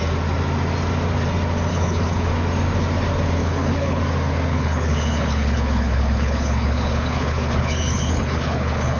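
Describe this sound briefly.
Caterpillar D7G bulldozer's diesel engine working hard as the blade pushes rock and earth, its note sagging and recovering with the load.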